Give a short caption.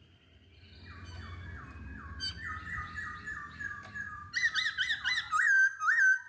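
Black-throated laughingthrush singing loudly in bursts of varied whistled phrases and fast runs of repeated notes, with short pauses between bursts.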